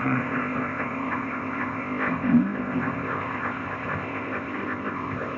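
Deluxe Cooking Blender running steadily at speed, its motor and blades churning a thick batch of roasted red pepper hummus with an even hum.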